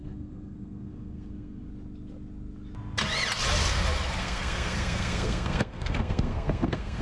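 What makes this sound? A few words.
car engine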